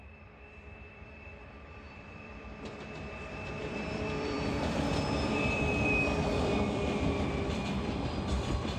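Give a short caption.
2TE116 two-section diesel locomotive.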